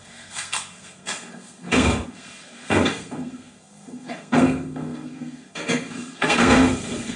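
Four knocks and clunks from handling the open door and door glass of a 1970 Datsun 521 truck, the loudest near the end, over a faint steady low hum.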